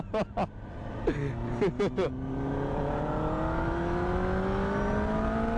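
Kawasaki ZX-10R's inline-four engine pulling under acceleration, from about two seconds in, its pitch rising slowly and steadily, over wind noise.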